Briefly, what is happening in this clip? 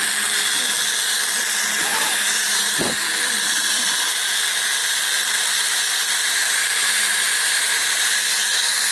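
CNC router spindle running at a steady high whine while its fine engraving bit cuts letters into painted wood.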